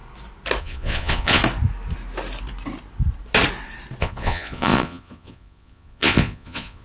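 Plastic DVD cases handled on a wooden desk: about eight scattered sharp clicks and knocks as the cases are shifted and picked up.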